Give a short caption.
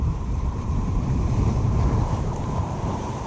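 Surf breaking and washing over the rocks of a jetty, with wind rumbling on the microphone.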